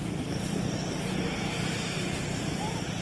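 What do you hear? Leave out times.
Motocross dirt bike engine running steadily as the bike rides away.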